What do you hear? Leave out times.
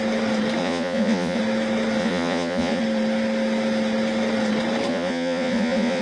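Crawler bulldozer running steadily while pushing rock: a constant machine whine at one unchanging pitch, with no revving.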